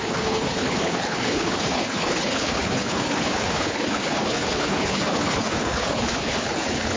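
River water rushing, a loud and steady, even rush.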